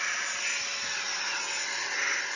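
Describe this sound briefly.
Deerma DX115C handheld corded vacuum cleaner running steadily while sucking dust from a car's floor mat.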